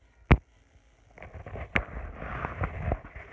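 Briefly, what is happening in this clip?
Phone being handled right at its microphone: four sharp knocks.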